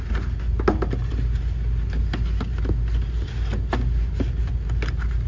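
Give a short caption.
Cardboard-framed air filters scraping and knocking against the sheet-metal filter rack of an air handler as they are slid into place, with a couple of sharper knocks, over a steady low hum.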